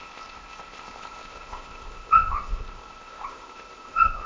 Anatolia Manizales Nacimiento de Agua
El nacimiento de Agua de la finca Anatolia, de la Familia de Duna.